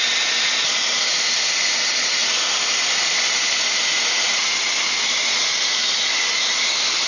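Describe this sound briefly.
Hot air brush styler blowing steadily while drying and styling hair: rushing air with a thin high motor whine.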